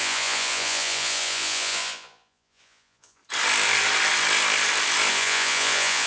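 Cordless drill spinning an 8mm socket to back out the screws holding a Mini Cooper S's factory intercooler. It runs steadily, stops a little over one and a half seconds in, and starts again about a second later for the second screw.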